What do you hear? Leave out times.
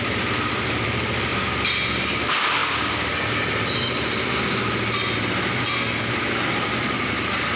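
Steady din of factory machinery, a continuous hum under a dense hiss.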